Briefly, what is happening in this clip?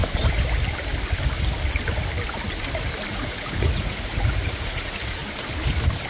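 Outdoor forest ambience of running stream water with a steady high whine.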